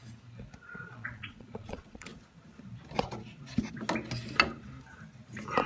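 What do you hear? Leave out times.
Fingers scraping and clicking inside a Worcester Greenstar boiler's flow-adapter housing while picking out leftover debris: a run of faint, scattered clicks and scrapes.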